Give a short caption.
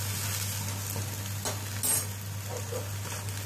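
Egg batter frying in an oiled nonstick pan on a low flame, a steady gentle sizzle. A few light clicks of a metal spoon and silicone spatula against the pan as the omelet is rolled.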